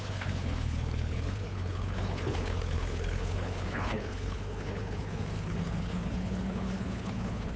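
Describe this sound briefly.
Case Poclain tracked excavator's diesel engine running steadily.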